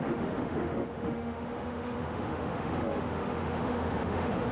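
Car ferry's engines droning steadily with a held hum, with wind buffeting the microphone on the open deck.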